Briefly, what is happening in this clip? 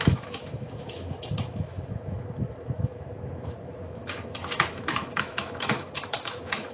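Hands taking apart the plastic chassis of a Roborock robot vacuum: irregular plastic clicks, taps and rattles as parts are unscrewed, pried and lifted, with a faint steady hum underneath.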